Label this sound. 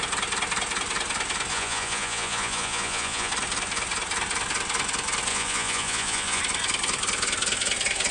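tractor engine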